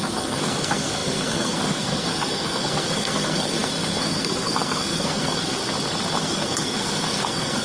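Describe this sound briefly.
A pot of beef and pork sinigang boiling hard, a dense steady bubbling crackle.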